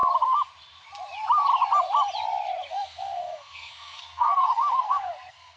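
A bird calling in several short warbling phrases that rise and fall in pitch, over a faint steady outdoor hiss.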